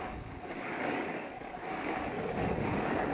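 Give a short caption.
Loud, steady rush of wind on the microphone mixed with the scrape of edges sliding fast over packed snow down a slope.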